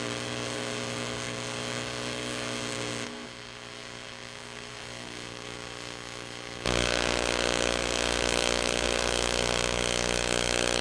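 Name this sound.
hum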